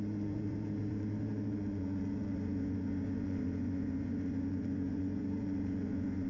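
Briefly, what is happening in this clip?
Snowmobile engine running steadily at cruising speed.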